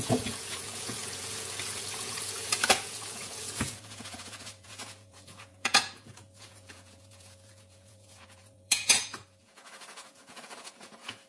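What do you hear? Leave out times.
Kitchen tap running into a sink during hand dishwashing, with scattered clinks and knocks of a metal strainer and utensils.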